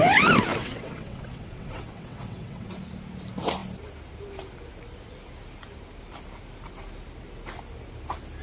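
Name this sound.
animal calls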